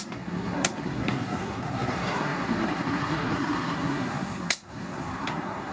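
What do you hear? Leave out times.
Hand hammer striking red-hot rebar on a steel post anvil, forging a blacksmith's tong piece.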